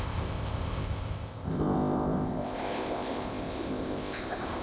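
Sea surf breaking against a rocky shore, with wind buffeting the microphone. About one and a half seconds in, the sound drops briefly and gives way to a steady rushing of spray from a sea blowhole jetting up through the rock.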